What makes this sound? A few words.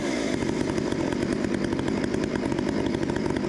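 chainsaw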